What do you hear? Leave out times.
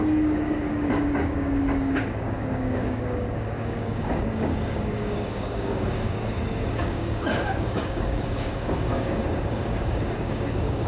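Kintetsu 2610-series electric train heard from inside motor car Mo 2668 as it slows into a station.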